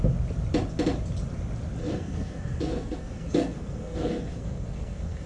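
Rubber fin foot pocket being worked onto a glued carbon blade by hand: scattered short rubbing and knocking sounds over a steady low rumble.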